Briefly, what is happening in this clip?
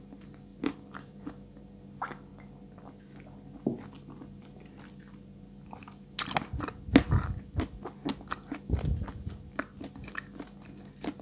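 Close-up crunching and chewing of a dry, medium-hard chunk of white edible clay (Astana 2), from a microphone held at the lips. The sharp crunches come in clusters.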